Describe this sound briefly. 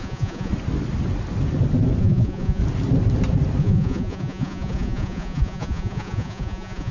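Steady rain falling.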